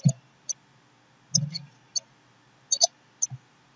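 Computer mouse and keyboard clicks: about six separate sharp clicks, unevenly spaced, some with a soft low thump under them, as a query is selected and run.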